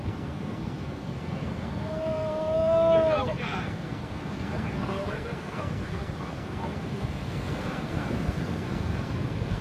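Ocean surf breaking and washing over the rocks of a jetty, with wind buffeting the microphone. About two seconds in, a person lets out a long, drawn-out cry that swells to the loudest moment and breaks off a second and a half later; faint voices follow.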